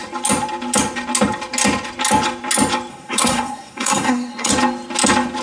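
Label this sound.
ratchet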